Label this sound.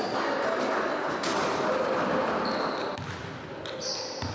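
gym chatter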